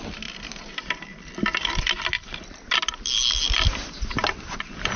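Fly reel's ratchet clicking in irregular runs as line is reeled in and given to a hooked trout, with one longer rasping run a little past the middle.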